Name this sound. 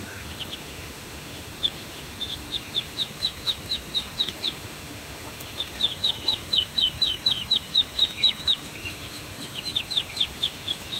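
poultry chicks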